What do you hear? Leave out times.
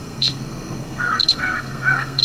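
Field wildlife sounds: an insect's steady high trill runs throughout.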